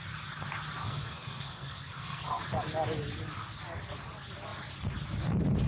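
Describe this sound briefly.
Outdoor ambience: faint, indistinct voices of people some way off, with occasional bird chirps.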